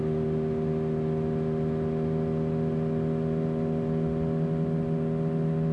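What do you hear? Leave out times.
A 15 hp Yamaha outboard motor running at a steady cruising speed, pushing a small fiberglass boat along, its hum holding one even pitch throughout.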